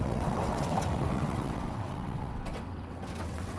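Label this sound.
gravel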